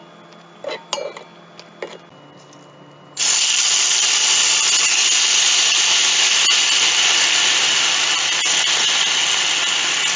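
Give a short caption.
Dried red chilies crackling and popping in hot vegetable oil, with metal tongs clicking against the pot as they are turned.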